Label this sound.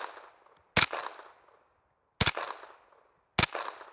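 rifle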